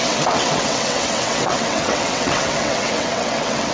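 Chopped tomatoes and onions sizzling steadily in hot oil in a pan, with three sharp knocks of a spatula against the pan, about a second apart, as the mixture is stirred.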